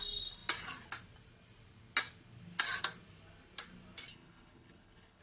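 A metal spoon clinking and tapping against a steel bowl about six times, spaced irregularly, while chopped vegetables are scraped in and mixed.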